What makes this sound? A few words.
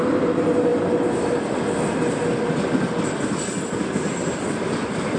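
freight train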